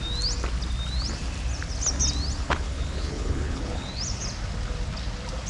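A bird calling over and over with a short, high, rising chirp, repeated about once a second with a pause in the middle, over a low steady rumble of wind on the microphone. A single sharp click sounds a little under two and a half seconds in.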